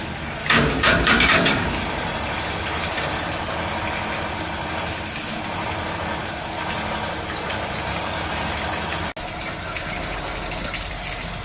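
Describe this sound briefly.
A motor runs with a steady drone while flushing water pours and splashes out of a tanker's outlet pipelines.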